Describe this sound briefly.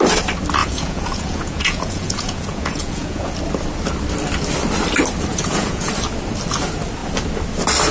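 Close-miked chewing of rice, chicken and crispy fried potato strips eaten by hand: irregular wet mouth clicks and small crunches, with a few sharper snaps.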